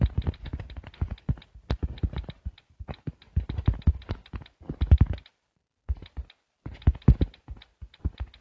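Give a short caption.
Typing on a tablet's on-screen touch keyboard: quick runs of taps on the screen, coming in bursts with short pauses.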